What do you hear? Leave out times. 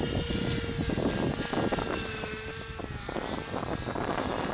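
Synergy N5 nitro R/C helicopter flying overhead.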